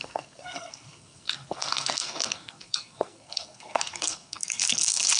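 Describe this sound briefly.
Chocolate wrapper being crinkled and torn open by hand. A few scattered crackles come first.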